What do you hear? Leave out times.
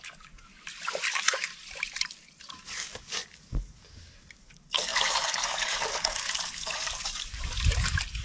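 Water pouring and splashing.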